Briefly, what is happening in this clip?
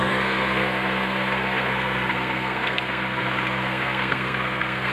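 VST Shakti MT 180D compact tractor's diesel engine running steadily under load while it drives a rotary tiller through the soil.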